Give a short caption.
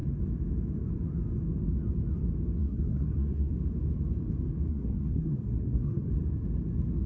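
Boeing 737 MAX 8's CFM LEAP-1B engines at takeoff power, heard inside the cabin over the wing: a loud, steady, deep rumble mixed with runway noise as the jet accelerates on its takeoff roll.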